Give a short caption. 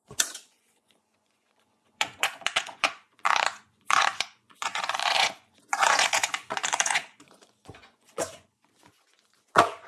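Giant silicone pop-it fidget toys being handled, slid and stacked on a tabletop.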